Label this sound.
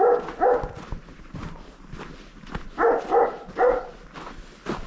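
dog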